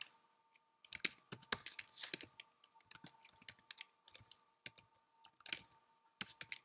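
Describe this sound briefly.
Computer keyboard typing: irregular runs of keystroke clicks with short pauses between words, over a faint steady hum.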